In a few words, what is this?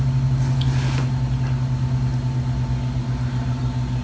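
machine hum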